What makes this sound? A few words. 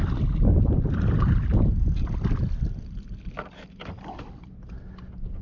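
fish splashing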